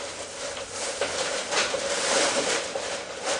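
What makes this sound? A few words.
tent fabric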